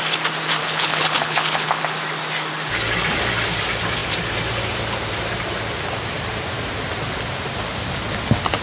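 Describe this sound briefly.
Steady patter and splash of water.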